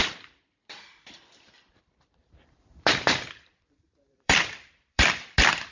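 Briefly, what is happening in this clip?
Semi-automatic carbine firing a string of sharp shots, mostly in quick pairs and short groups with pauses between as the shooter moves between positions. It opens with the shot timer's short start beep.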